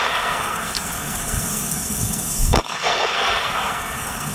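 A Smith & Wesson .38 Special revolver firing cast-bullet rounds: one sharp shot just past the middle, its report echoing away after it. At the start, the echo of a shot just before is still fading.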